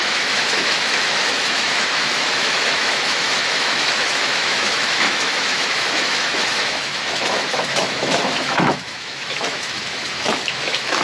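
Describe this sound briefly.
Steady rain falling, a continuous even hiss.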